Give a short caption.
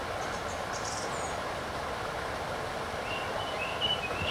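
Forest ambience: a steady, even background rush with small birds chirping and calling on and off.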